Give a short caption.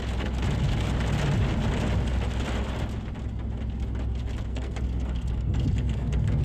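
Hail pelting a car's roof and windscreen, heard from inside the car as a dense, steady patter.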